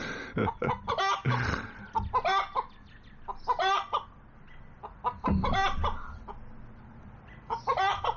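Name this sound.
chicken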